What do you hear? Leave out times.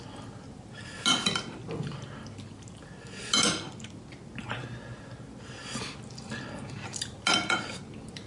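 Metal spoon clinking against glass dishes as food is scooped.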